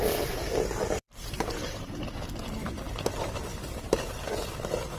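Metal spoon stirring bread halwa in an aluminium kadai: the bubbling mixture of ground bread, sugar syrup and ghee sizzles for about a second, then the sound drops out briefly. After that the thickened halwa is stirred, with scattered clicks and scrapes of the spoon against the pan.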